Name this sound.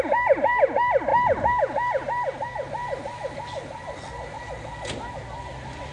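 siren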